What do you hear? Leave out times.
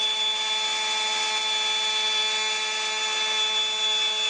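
Electric motor of an Airfix model jet engine kit spinning its fan and compressor at full speed on 9 volts with the throttle wide open, a loud steady whine.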